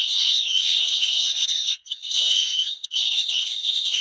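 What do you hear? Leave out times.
A large flock of seabirds calling over one another in a dense, high-pitched chatter. The sound breaks off for a moment a few times.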